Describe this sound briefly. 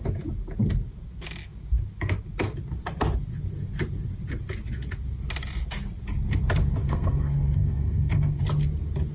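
Irregular small clicks and taps of a screwdriver, tiny screws and the drone's plastic body being handled on a wooden desk.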